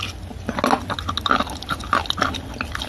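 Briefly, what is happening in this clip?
A person chewing and crunching chunks of clay coated in a wet, creamy paste, close to the microphone.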